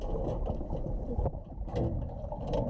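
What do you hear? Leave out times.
Muffled churning water and bubbles heard with the camera underwater in its housing, with scattered sharp clicks and knocks throughout.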